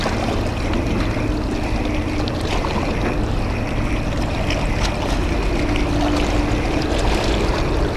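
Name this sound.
fishing reel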